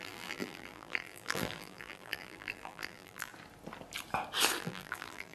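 Close-up eating sounds: a man blowing on a braised chili pepper and biting into it, with scattered short wet mouth clicks and a longer breathy stretch past the middle.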